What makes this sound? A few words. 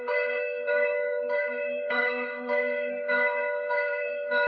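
church bell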